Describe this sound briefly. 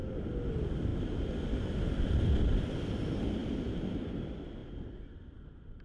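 Airflow buffeting the microphone of a handheld action camera during a tandem paraglider flight.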